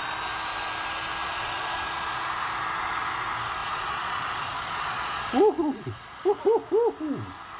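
Heat gun blowing steadily with a faint whine as it warms a stick-on grip wrap on a pistol frame. About five and a half seconds in its noise drops, and a man's voice hoots "woo" four times in quick rising-and-falling calls.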